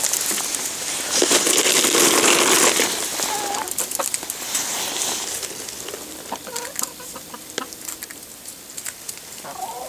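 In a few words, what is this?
chicken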